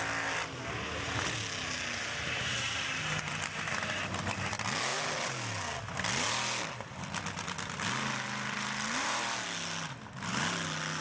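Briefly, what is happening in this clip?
Mud bog truck's engine running hard at full throttle.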